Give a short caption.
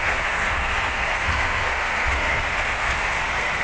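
Large theatre audience applauding, a dense steady clapping that holds at the same level throughout.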